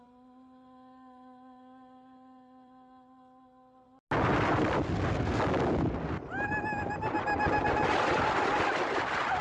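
A voice hums one long, steady note. After a sudden cut comes loud wind buffeting the microphone, and from about three seconds later a woman sings a long, wavering held note over it.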